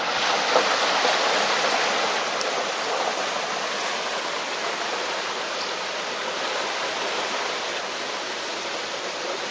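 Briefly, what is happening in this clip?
A Mazda estate car's wheels pushing through deep floodwater on a road, with a steady rushing and splashing of water.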